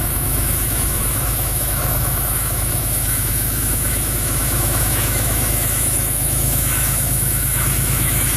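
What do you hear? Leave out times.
Diesel freight locomotive engines running with a steady low drone.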